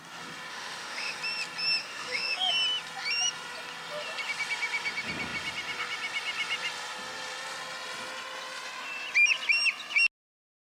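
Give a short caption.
Birds calling over the flats.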